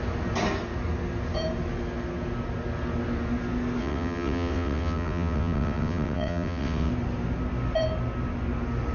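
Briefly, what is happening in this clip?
Steady low hum inside a ThyssenKrupp glass elevator car as it runs.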